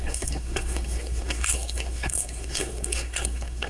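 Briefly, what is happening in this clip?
Close-miked biting and chewing of sauced chicken wings: many irregular short crunches and clicks as meat is bitten and pulled off the bone, over a steady low hum.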